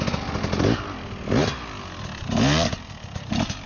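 KTM enduro motorcycle engine running close by, first at a steady idle, then revved in several short blips that rise and fall in pitch as the bike pulls away.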